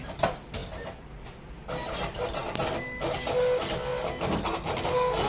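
Silhouette Cameo 4 vinyl-cutting plotter at work. A couple of clicks come first, then from about two seconds in its motors whir in short stepped tones that keep changing pitch as the carriage and rollers move the vinyl sheet.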